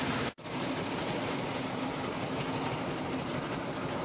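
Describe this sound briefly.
Fishing boat's engine running steadily with a constant deep hum.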